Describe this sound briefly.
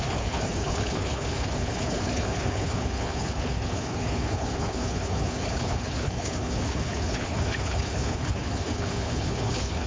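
Simulated cockpit sound of a Boeing 737 Classic taxiing: a steady low rumble of the jet engines at taxi power, with ground rumble.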